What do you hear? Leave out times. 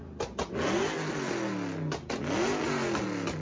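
Dodge Charger's exhaust idling.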